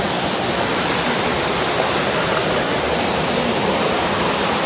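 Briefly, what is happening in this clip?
Rocky mountain stream rushing over and between boulders: a steady, unbroken rush of water.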